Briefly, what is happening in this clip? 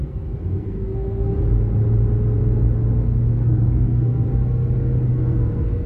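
Inside a moving car: steady engine and tyre rumble from the road, with an engine tone that slowly rises in pitch several times.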